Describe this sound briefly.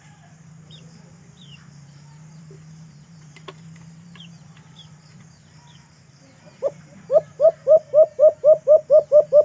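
A caged dove cooing.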